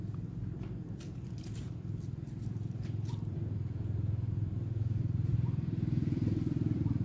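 An engine running with a low, steady drone that grows louder about halfway through, with light crackling in the first half.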